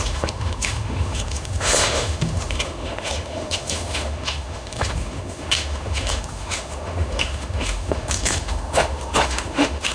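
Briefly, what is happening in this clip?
Two people eating mutton biryani with their hands: wet chewing and lip smacks close to a clip-on microphone, with fingers mixing the rice on the plates, making many small irregular clicks.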